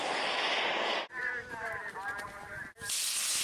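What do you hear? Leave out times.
Model rocket motors firing at liftoff.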